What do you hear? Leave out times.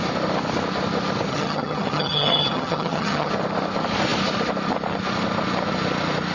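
Motorcycle engine running at riding speed with wind rushing over the microphone.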